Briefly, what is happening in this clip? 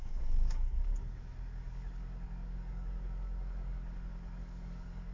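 Chevrolet Niva engine cold-started at about −52 °C.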